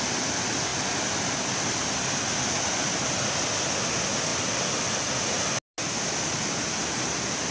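Third Rufabgo waterfall pouring into its pool: a steady rushing of water. The recording drops out completely for a split second about six seconds in.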